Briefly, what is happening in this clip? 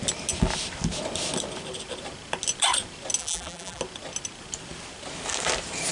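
A hammer tapping a pin punch to drive the ejector pin out of a New England Firearms Handi Rifle's receiver.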